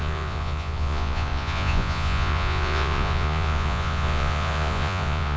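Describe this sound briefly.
Engine of an old rough-terrain forklift running steadily as it lifts and carries a pickup truck.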